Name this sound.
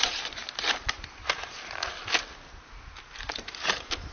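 aluminium foil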